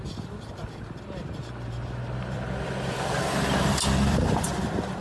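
A low, steady motor hum with a rushing noise that builds through the middle and fades again. A sharp click comes about four seconds in.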